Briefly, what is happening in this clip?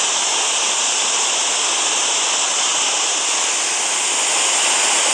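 Mountain creek rushing and cascading over granite boulders in a steady, loud whitewater roar.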